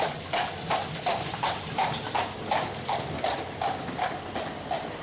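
A carriage horse's hooves clip-clopping on cobblestones as a horse-drawn carriage passes, about three hoof strikes a second, fading away over the last couple of seconds.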